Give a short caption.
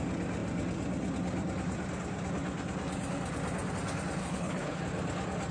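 Engine of a wooden river boat running steadily under way: a loud, even drone with a fast, regular beat.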